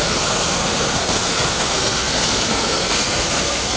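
Steady rushing noise of floodwater over a flooded road, with a low rumble underneath.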